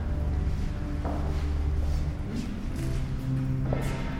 Altes Gymnasium, Oldenburg, Deutschland - enry hall ambience
Altes Gymnasium Oldenburg, entry hall, ambience, sounds of a reheasal from the concert hall above
(Sony PCM D50, Primo EM172)